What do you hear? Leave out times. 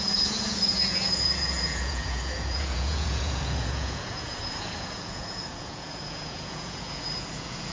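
Tricopter with three 2216 900 kV brushless motors and 8x4.5 carbon-fibre props in flight, its motor and propeller whine rising and falling in pitch and loudness with throttle and distance.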